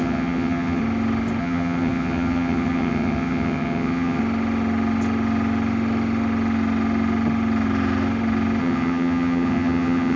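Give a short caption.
Hy-Hoe 685B excavator's diesel engine running at a steady speed, with an even droning tone and no change in pitch.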